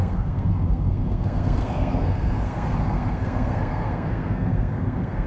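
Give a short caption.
Steady low road and engine noise inside a moving car's cabin.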